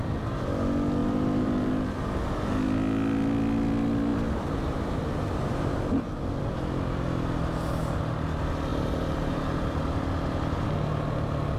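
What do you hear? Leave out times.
KTM 690 SMC R single-cylinder engine under way, its pitch climbing and dropping back several times as the rider pulls through the gears.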